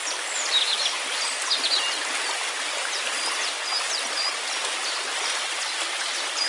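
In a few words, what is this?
stream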